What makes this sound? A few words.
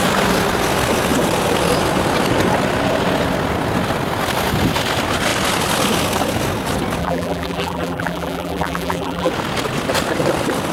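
horn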